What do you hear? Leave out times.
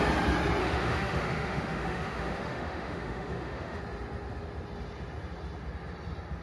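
Amtrak Acela Express trainset passing at speed.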